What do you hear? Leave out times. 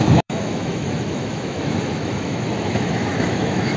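Swollen floodwater rushing in the river, a dense steady roar of water noise.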